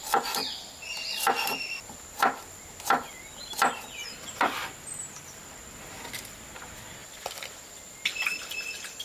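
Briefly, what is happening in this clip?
Large kitchen knife chopping garlic cloves and tomatoes on a wooden cutting board.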